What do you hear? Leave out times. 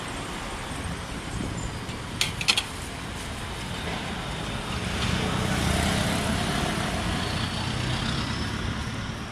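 Road traffic going by.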